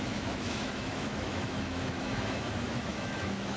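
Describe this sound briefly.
Mack pulling truck's diesel engine running hard and loud under full load, pulling the weighted sled down the track.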